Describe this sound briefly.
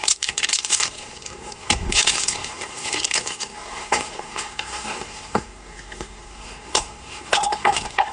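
Hatchet splitting thin wooden boards into kindling on a stump chopping block: sharp wooden knocks and cracks at irregular intervals.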